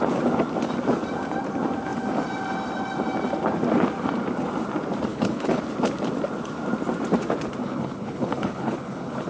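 Mountain bike rolling fast down a forest singletrack covered in dry leaves: a steady rush of tyre noise through leaves and dirt, with frequent clicks and knocks from the bike over bumps.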